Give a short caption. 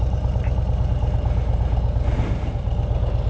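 Harley-Davidson Road Glide's V-twin engine running steadily at low revs while the bike rolls slowly, heard from the rider's seat.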